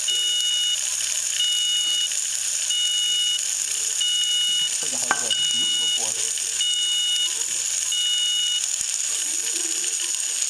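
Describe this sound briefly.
Opened Seagate Barracuda 7200.7 hard drive spinning its bare platter at 7200 rpm with a steady high whine, dog-food kibble rattling and skittering across the platter and against the case.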